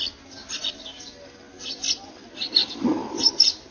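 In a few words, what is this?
bird nestling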